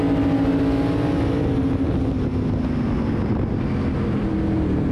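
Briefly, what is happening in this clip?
Drag car's engine running loud and close from inside the cockpit.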